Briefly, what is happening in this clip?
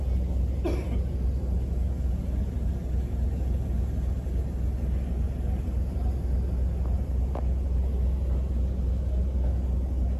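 The Miyajima ferry's engine droning steadily, a deep continuous hum. A few short clicks sound over it.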